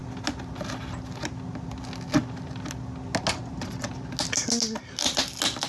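Clear tape being picked and peeled off a cardboard box insert: a few scattered clicks, then a quick run of sharp crackles near the end.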